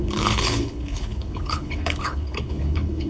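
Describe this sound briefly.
A mouthful of toast spread with peanut butter and condensed milk being chewed.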